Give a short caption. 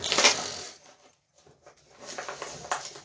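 A small collectible toy can being opened and its packaging handled: an irregular run of clicks, scrapes and rustling.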